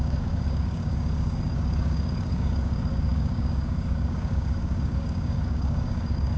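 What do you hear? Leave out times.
A heavy truck engine running steadily at an even pitch.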